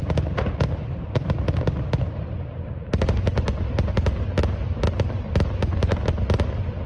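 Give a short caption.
Daytime fireworks display: dense rapid volleys of aerial shells bursting one after another over a continuous low rumble.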